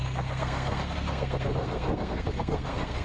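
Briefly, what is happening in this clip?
Off-road 4x4 engine running and being revved, its pitch stepping up and down.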